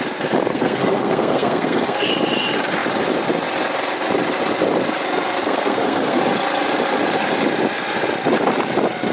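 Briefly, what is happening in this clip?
Small engine of the vehicle carrying the camera running as it rides along a street, a steady rattling drone mixed with road and wind noise.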